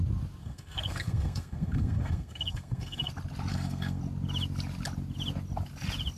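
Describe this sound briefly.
Muddy paddy water sloshing and splashing as someone wades and gropes with their hands in a shallow channel.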